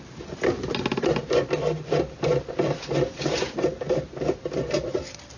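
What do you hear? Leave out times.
Irregular clicks, taps and light scrapes of hands handling and turning over the metal case of an 858D hot-air rework station on a workbench.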